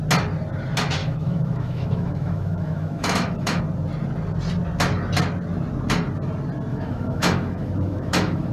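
Passenger lift car travelling upward: a steady low hum of the running lift with about ten irregular clicks and knocks from the car and shaft as it climbs.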